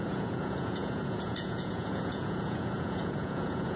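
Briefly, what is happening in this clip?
Casagrande C6 drilling rig drilling with a down-the-hole hammer through casing: a loud, steady, dense clatter of hammering and air blowing from the hole.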